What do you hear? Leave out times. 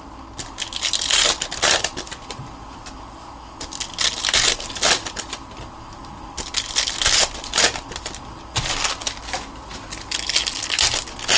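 Foil trading-card packs of 2022 Topps Chrome Sapphire Formula 1 being torn open one after another.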